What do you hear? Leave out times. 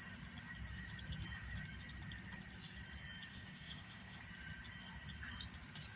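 Insects trilling steadily in a high pitch.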